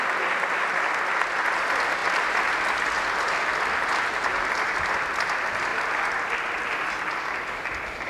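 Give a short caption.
Applause from a large roomful of legislators clapping.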